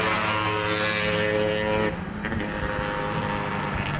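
Airbus A320's jet engines running loud on the landing rollout, a roar with a layered whine, then dropping off sharply about two seconds in as they spool down, leaving a quieter steady rumble.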